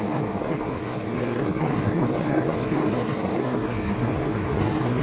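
MV-22 Osprey tiltrotor in flight, a steady drone of its engines and proprotors that grows a little louder after about a second.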